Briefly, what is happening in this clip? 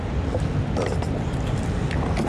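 Steady rushing of water pouring through a dam into the river below, with a few light clicks of fishing tackle being handled.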